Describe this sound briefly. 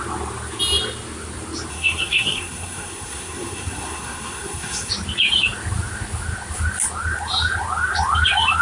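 Small birds chirping on and off.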